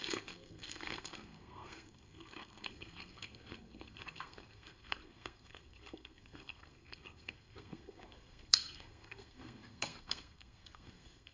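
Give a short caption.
Close-up biting into corn on the cob and chewing it.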